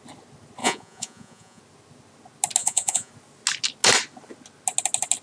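Computer keyboard keystrokes: a single click, then two quick runs of evenly spaced key presses, about ten a second, as text is deleted from form fields. A louder single click comes about three and a half seconds in.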